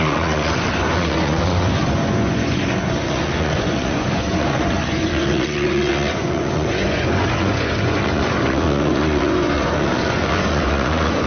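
Motocross bikes' engines running on the track, a continuous loud engine drone whose pitch rises and falls as riders open and close the throttle.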